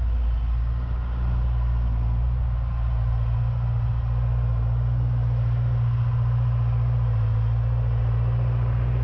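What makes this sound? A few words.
skid steer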